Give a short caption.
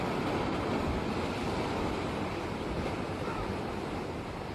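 Steady rush of sea surf and wind buffeting the microphone.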